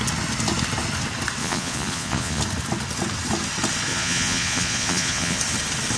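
Steady rain falling, with scattered close drips heard as faint clicks and a low rumble underneath.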